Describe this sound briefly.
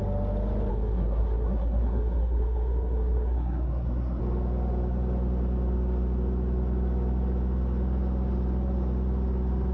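Old tractor's engine running steadily as the tractor drives along, heard from inside its cab.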